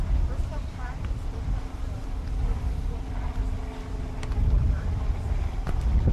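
Wind buffeting the microphone in a steady low rumble, with faint distant voices and a faint steady hum in the middle. Two sharp slaps of a volleyball being hit stand out, just after the start and again later on.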